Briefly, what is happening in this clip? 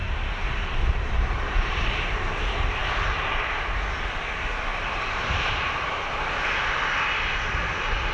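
Boeing 737-800's twin CFM56-7B turbofans running at idle as the airliner taxis after landing.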